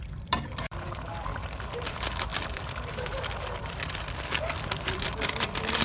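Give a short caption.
Chicken feet sizzling in a hot pot.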